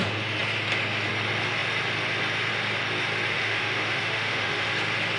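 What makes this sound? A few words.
tamping machine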